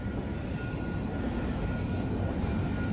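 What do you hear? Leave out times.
Double-stack intermodal well cars rolling steadily past on the rails, a continuous loud rumble and clatter of wheels and car bodies, with a thin steady high squeal running through it.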